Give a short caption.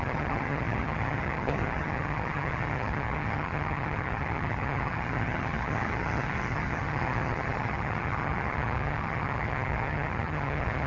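Steady road traffic noise, a dense rushing of tyres and engines.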